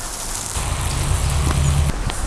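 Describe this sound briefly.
Outdoor city street ambience.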